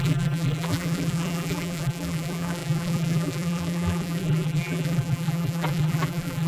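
Sandwich grilling on a hot nonstick pan, a faint steady sizzle, over a steady low hum.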